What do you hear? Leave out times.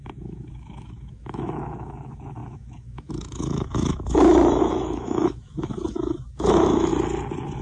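A pet animal making a series of noisy, unpitched vocal sounds.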